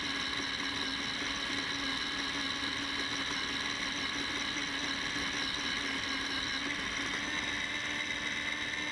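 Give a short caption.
Electric RC car's motor and gear drive whining at a steady pitch while it drives.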